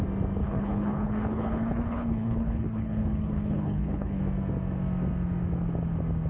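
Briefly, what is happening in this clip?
Yamaha MT motorcycle's engine and exhaust while being ridden at a moderate cruise, the engine note rising and easing gently with the throttle, with wind rushing over the microphone.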